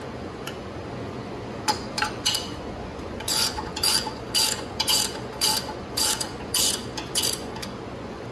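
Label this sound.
ratchet wrench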